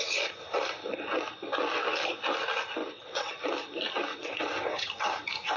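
A person crunching and chewing ice dusted with matcha tea powder: a dense, irregular run of crisp cracks and crackles.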